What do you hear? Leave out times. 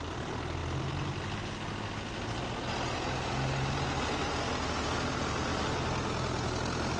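Belarus tractor's diesel engine working under load as the tractor pushes soil up a bank with its front blade.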